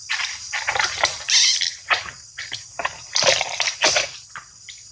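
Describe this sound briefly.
Steady high-pitched insect drone with irregular short rustling and crunching noises over it.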